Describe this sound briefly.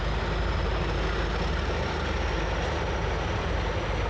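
Class 37 diesel locomotives' English Electric V12 engines working under power as the Rail Head Treatment Train pulls away.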